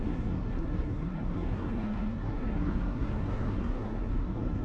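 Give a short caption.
Non-AC intercity bus under way on the road: a steady engine drone with constant road and wind noise.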